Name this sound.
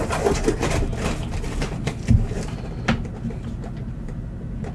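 packing paper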